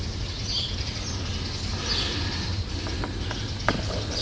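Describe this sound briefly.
Small birds chirping: many short, high chirps repeating all the way through, over a steady low background noise.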